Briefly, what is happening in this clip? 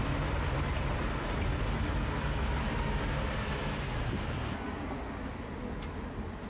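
Street traffic with a motor vehicle engine running steadily nearby.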